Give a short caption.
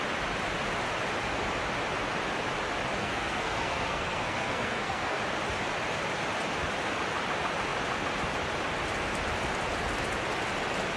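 River water rushing steadily.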